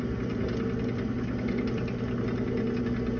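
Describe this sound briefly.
Compact Showtime countertop rotisserie oven running, its spit motor giving a steady hum as it turns the spit.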